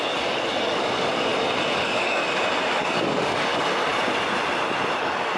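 Passenger train passing on the rails: a steady running noise of wheels on track, with a faint high whine held over it.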